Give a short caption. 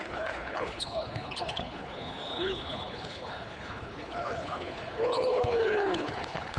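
Live basketball game sound in a gym: a ball dribbling and bouncing on the hardwood court in quick sharp knocks, with indistinct voices of players and spectators and an echoing large hall.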